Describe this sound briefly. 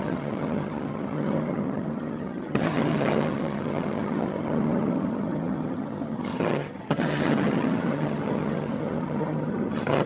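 Aerial firework shells bursting.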